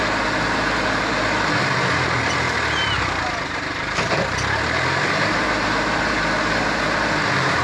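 New Holland 4010 tractor's diesel engine labouring under load as it hauls a trailer up a mound of earth, its speed dipping and recovering a few times.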